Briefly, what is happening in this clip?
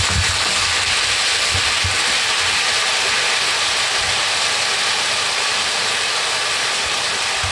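Strips of veal sizzling in hot oil in a frying pan as they are stirred with a spatula, with a few light knocks of the spatula against the pan.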